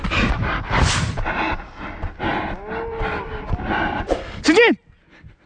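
Slowed-down slow-motion replay audio of a football game: players' voices stretched into long, low, drawn-out moans over a low rumbling noise. It cuts off abruptly about four and a half seconds in.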